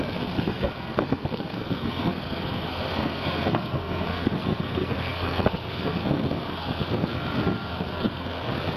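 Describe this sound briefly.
Caterpillar D11N bulldozer's C27 ACERT V12 diesel engine running steadily under load as the dozer pushes a pile of dirt, with a strong low drone.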